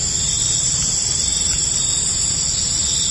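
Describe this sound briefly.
Steady, high-pitched chorus of insects in tropical forest, an unbroken shrill drone with no pauses.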